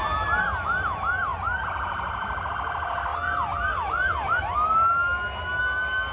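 Police vehicle siren cycling through its tones: a string of quick rising-and-falling whoops, a rapid pulsing warble about two seconds in, more whoops, then a long rising wail held high near the end.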